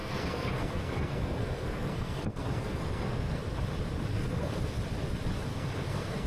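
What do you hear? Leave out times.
Moving train, a steady loud rumble of wheels on track with wind on the microphone, and now and then a sharp click.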